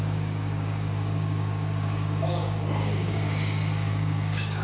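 A steady low mechanical hum, with a few faint short sounds about two and a half seconds in and again near the end.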